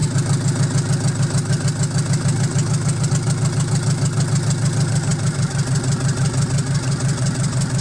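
Nissan FD35 four-cylinder diesel engine, overhauled and running on its own out of a vehicle, idling steadily with an even, rapid pulse.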